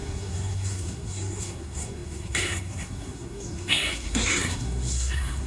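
Two English bulldog puppies play-fighting, with a few short rough noises and a brief, high, wavering yelp about three and a half seconds in.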